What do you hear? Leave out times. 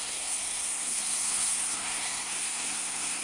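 Vertical band sawmill running and ripping teak timber: a steady, loud hiss of the blade in the wood.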